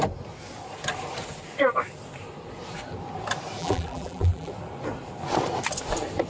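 Steady low road and engine rumble inside a moving patrol car, with a few short sharp clicks and knocks scattered through it.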